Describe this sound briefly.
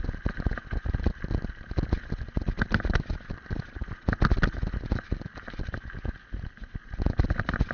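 Mountain bike rolling over a gravel road, heard through a camera mounted on the bike: a steady rumble of tyres on loose stones, frequent irregular rattles and knocks from the jolting bike, and wind buffeting the microphone.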